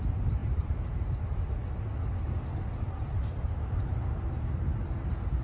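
Strong wind buffeting the microphone in a continuous low, fluttering rumble. Under it is a faint steady hum from the passing lake freighter Edwin H. Gott.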